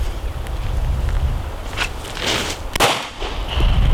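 A single gunshot about three seconds in, sharp and sudden, fired at a paper and cardboard 3D training target.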